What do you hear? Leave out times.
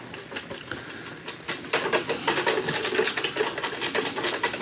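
Folded paper entry slips being shaken in a clear plastic jar to mix raffle entries.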